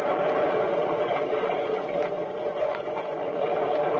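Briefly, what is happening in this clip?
A loud, steady drone of several held tones that starts suddenly, a sound cue closing the radio drama's final scene.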